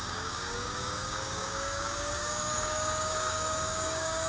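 Blade 130X micro RC helicopter's electric motor and rotors spooling up slowly on the ground. Its whine rises in pitch over the first few seconds and then holds steady. The tail rotor has just been balanced and the tailcase fitted with new bearings.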